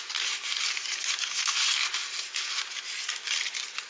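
Dollar bills and a clear plastic zipper pouch in a ring binder rustling and crinkling as the bills are tucked into the pouch, with many small clicks and crackles.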